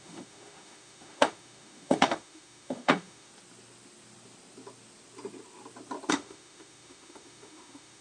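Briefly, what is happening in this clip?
Handling noise from a toy's small speaker and its plastic casing being worked by hand: faint rustling with a few sharp clicks and taps.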